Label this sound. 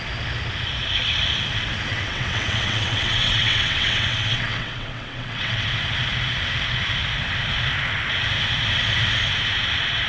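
wind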